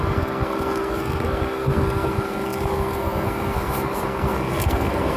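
A boat's motor running at a steady pitch, with wind buffeting the microphone in irregular low gusts.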